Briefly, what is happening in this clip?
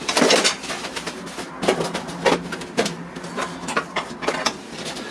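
Tools and packaged items being put into a black plastic Husky Connect toolbox: irregular knocks and clatters of hard plastic, with rustling of packaging in between.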